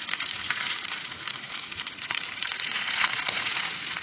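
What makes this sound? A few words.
frying food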